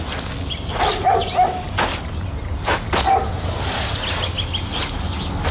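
Boots stepping through wet concrete, squelching footfalls, with a few short animal calls and birds chirping.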